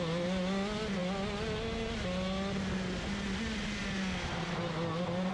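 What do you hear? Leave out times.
Vortex ROK 125 cc two-stroke shifter kart engine running hard at high revs.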